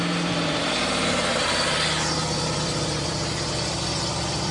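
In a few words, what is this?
truck engine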